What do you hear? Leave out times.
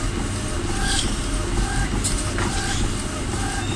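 Epson L120 inkjet printer running as it prints a head alignment pattern.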